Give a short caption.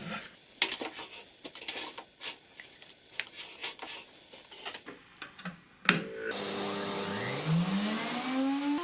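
Clattering clicks and knocks of a plastic dust-extraction hose being handled and pushed into the fence port of a homemade router table.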